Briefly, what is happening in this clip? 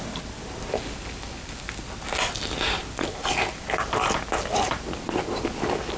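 Close-miked biting and chewing of a Pigbar hot dog, a hot dog in a crunchy crumb coating, with many sharp crunches and crackles of the coating.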